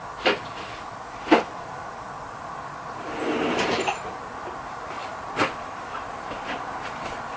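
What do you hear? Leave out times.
Tools being rummaged through in the search for a socket.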